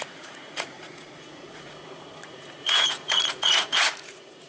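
Torque-clutch collar of a cordless drill being turned by hand, ratcheting through its detent settings in several quick bursts of clicks in the second half.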